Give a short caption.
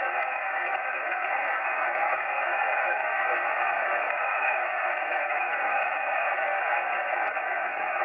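Steady shortwave static from a receiver tuned to 8033 kHz in upper sideband, a hiss confined to the narrow voice band with faint steady tones running through it. It dips briefly a few times.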